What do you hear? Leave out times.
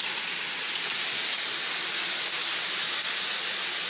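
Hail and heavy rain falling through an open window: a steady hiss of rain with scattered sharp clicks of hailstones striking the sill and glass.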